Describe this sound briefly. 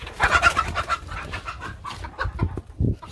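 Chickens clucking in the coop, coming in several loud bursts with quieter stretches between.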